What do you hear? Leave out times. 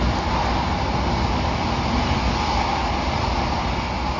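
Classic NMBS/SNCB electric multiple unit running along the line: a steady rumble of running gear and rail noise.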